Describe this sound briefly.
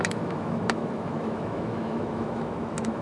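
Steady road and engine noise of a car driving.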